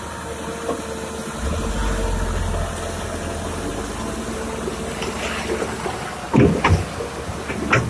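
Diesel engine running as a loaded Canter dump truck pulls away through muddy ruts and water, with a deeper rumble swelling for about a second around one and a half seconds in. Three loud clunks come near the end, the first the loudest.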